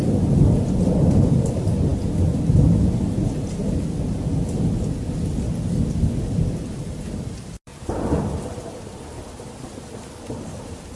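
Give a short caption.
Thunder rolling, deep and long.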